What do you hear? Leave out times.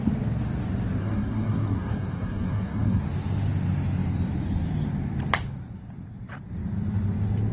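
Road traffic: a low engine rumble from passing motor vehicles.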